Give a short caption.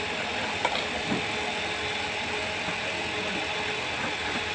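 A steady mechanical hum, with a few faint metal clicks as a hex nut is threaded by hand onto a bolt through a galvanized steel strap.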